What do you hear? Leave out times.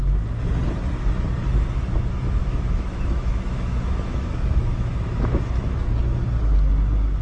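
Off-road vehicle engine running steadily at low speed while crawling over a rocky dirt trail, with a few sharp knocks from stones and suspension.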